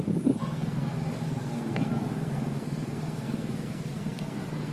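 An engine running steadily with a low, even hum, after a few brief thumps in the first half-second.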